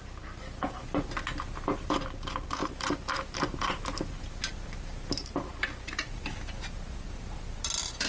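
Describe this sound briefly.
Small irregular clicks and taps of a screwdriver and loose screws against the floodlight's metal housing as the reflector screws are undone.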